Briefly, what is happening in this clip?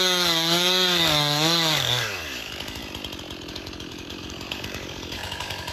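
Stihl MS 261 C-M two-stroke chainsaw revving to full throttle in bursts and dropping back to idle between them.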